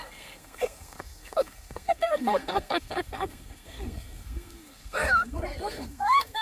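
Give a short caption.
Voices and a woman laughing in quick, repeated bursts, with a few sharp clicks of a utensil and a faint sizzle of food frying in the pan.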